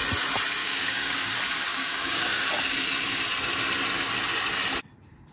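A stream of tap water pouring into a plastic bucket, filling it with a bleach and dish-soap cleaning mix that foams up. The flow is steady and cuts off suddenly about five seconds in.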